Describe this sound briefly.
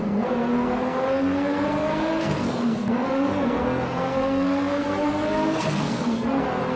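A car engine accelerating hard through the gears, loud.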